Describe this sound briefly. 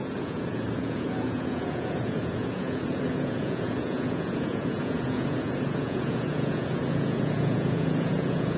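Fast-flowing river water rushing steadily, a constant full-bodied noise that grows slowly a little louder.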